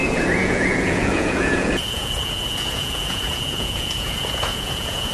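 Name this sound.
birds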